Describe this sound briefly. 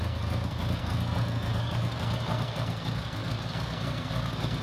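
1981 Honda Goldwing GL1100's flat-four engine idling steadily.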